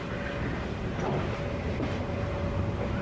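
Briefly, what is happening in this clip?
Hotel room air conditioner running: a steady low hum with a faint, thin, steady whine, and a few soft knocks from the camera being handled.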